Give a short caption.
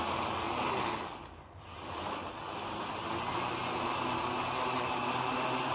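The brushless motors (Racerstar BR2212 1000KV) of a quadcopter with 10-inch props spin up in repeated throttle bursts, their whine rising and falling.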